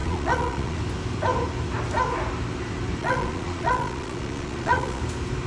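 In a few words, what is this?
dog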